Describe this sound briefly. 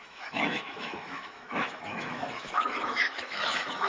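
A husky puppy and a Samoyed play-fighting, with short, irregular bursts of dog noises that include higher-pitched yips.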